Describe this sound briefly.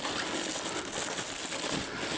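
Plastic bag of foam packing filler crinkling and rustling as it is worked loose and pulled out of a PC case.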